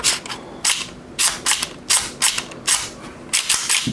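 Airsoft Hi-Capa pistol with an Airsoft Masterpiece 22LR slide being racked by hand over and over: sharp metallic clicks, mostly in quick pairs, as the slide is pulled back and snaps forward under its recoil spring.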